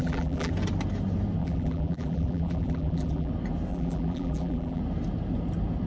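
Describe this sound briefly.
Car engine idling, a steady low hum heard from inside the cabin.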